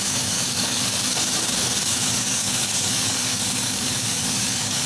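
Bacon sizzling steadily in its fat on a hot cast iron griddle, an even frying hiss, with a low steady hum underneath.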